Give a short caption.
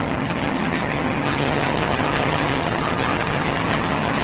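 Diesel freight locomotives working a long freight train up a grade: a steady, loud engine drone over the rumble of the passing cars, with a few brief high hisses or squeals.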